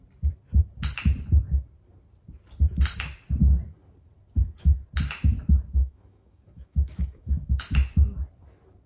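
A dog's paws thudding on carpet in repeated quick bursts, about every two seconds, as it takes off, lands and turns after hopping a low PVC agility jump. Each burst carries a sharp click or two.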